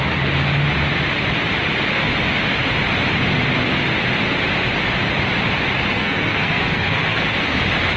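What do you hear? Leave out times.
Wind blowing through palm fronds and garden foliage.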